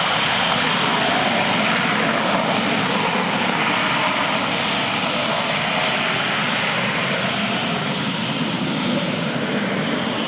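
Boeing 707 jet engines at high power as the four-engined airliner rolls away down the runway: a high whine rising at the very start, under a dense steady roar that fades a little near the end.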